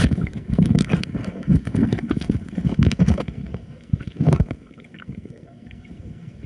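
Water splashing, sloshing and gurgling against a camera moving at and just under the surface, with irregular knocks and a loud slosh about four and a half seconds in. After that it falls to a much quieter, muffled water hush.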